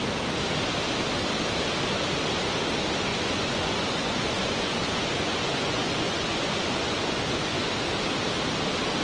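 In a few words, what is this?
waterfall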